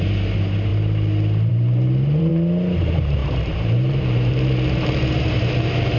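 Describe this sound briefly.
A 4x4's engine running, heard through its own hood.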